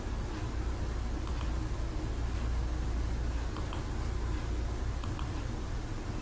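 Computer mouse clicking a handful of times, some clicks in quick pairs, as line points are placed in a CAD sketch. A steady low hum runs underneath.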